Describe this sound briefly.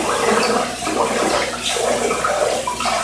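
Bathroom sink tap running, with splashing as he rinses off after shaving.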